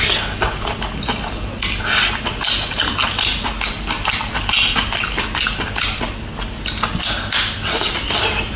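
Close-up chewing of a person eating braised abalone, a run of many sharp, irregular clicks.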